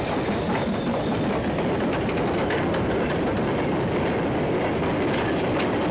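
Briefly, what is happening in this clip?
LMS Stanier 8F two-cylinder 2-8-0 steam locomotive working hard with a goods train of steel mineral wagons. Its rhythmic exhaust beats grow steadily louder as it approaches.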